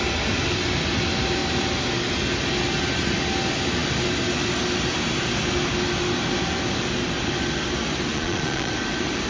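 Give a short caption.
Steady machine hum and airy hiss with a few faint constant tones, from a powered-up Mazak VTC-200/50 vertical machining center standing idle.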